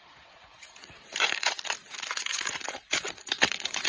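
Foil wrapper of a Magic: The Gathering booster pack crinkling and tearing as it is pulled open by hand. It starts about a second in, with a short break near the three-second mark.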